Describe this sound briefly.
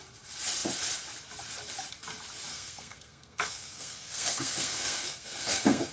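Wooden spoon stirring runny cereal-flour porridge in a saucepan.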